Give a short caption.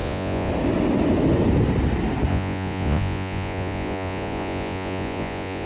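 Small waves washing steadily onto a shallow sandy shore, with wind buffeting the microphone.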